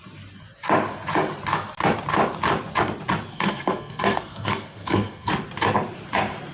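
Kitchen knife slicing bird's eye chilies on a plastic cutting board: a steady run of knocks, about three a second, starting about half a second in and stopping near the end.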